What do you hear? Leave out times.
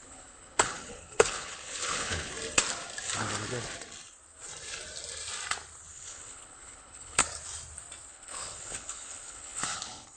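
A blade hacking at bamboo stems.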